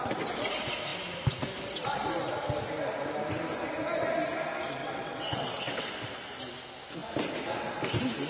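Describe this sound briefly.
Futsal ball being kicked and bouncing on an indoor court, with players shouting to each other, all echoing in a large hall.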